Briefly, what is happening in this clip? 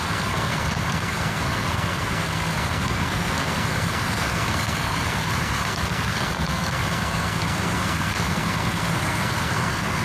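Small basket-type sugarcane harvester running steadily under load as it cuts standing cane, with scattered sharp cracks as the stalks are chopped.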